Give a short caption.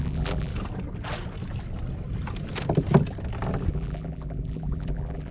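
Steady wind rush on the microphone aboard a small outrigger boat at sea, with scattered clicks and knocks as the hooked grouper is handled and unhooked.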